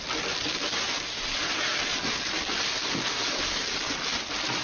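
Clear plastic bag crinkling and crackling continuously as it is pulled and bunched off a desktop document scanner.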